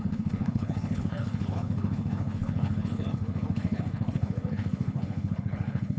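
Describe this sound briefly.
Two-stroke scooter engine idling steadily close by.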